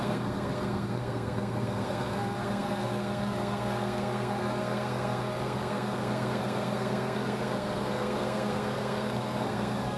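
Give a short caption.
DJI Phantom 2 quadcopter's motors and propellers whining steadily in flight, heard close up from the camera mounted on the drone.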